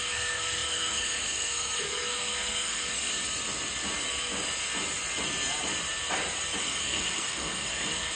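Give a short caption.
A few light taps.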